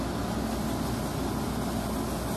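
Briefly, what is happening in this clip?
Tractor engine running with a steady hum, heard from its cab.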